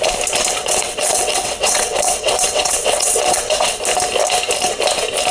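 Seasoned baked sweet potato fries being tossed in a stainless steel mixing bowl: a continuous, irregular patter of soft clicks and taps as the fries tumble against each other and the metal.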